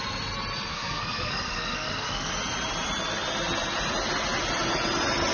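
Trailer sound-design riser: a loud, dense wash of noise under a whine that climbs slowly in pitch while it grows steadily louder, building tension.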